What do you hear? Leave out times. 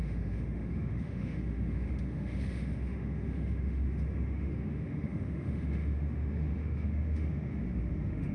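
Cabin noise inside a Class 172/0 Turbostar diesel multiple unit pulling away from a stop: a steady rumble from the underfloor diesel engine and the wheels on the track.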